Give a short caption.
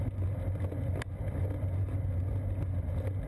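Steady low rumble of wind and road vibration picked up by a seat-post-mounted GoPro camera on a moving bicycle, with tyre noise from the paved path.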